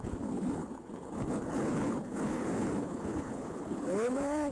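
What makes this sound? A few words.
snowboard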